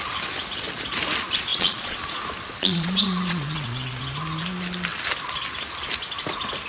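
Small birds chirping now and then over a faint steady outdoor background. About two and a half seconds in comes a low, drawn-out call that wavers in pitch and lasts about two seconds; it is the loudest sound here.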